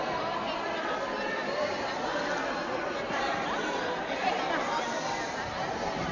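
A crowd of many people talking over one another in a large hall: a steady, indistinct chatter with no single voice standing out.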